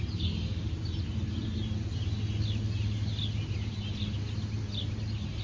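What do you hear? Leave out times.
Small birds chirping and trilling repeatedly over a steady low background hum, with a couple of faint clicks.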